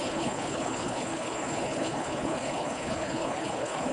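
Steady, even hum and hiss of room air conditioning, unchanging and without breaks.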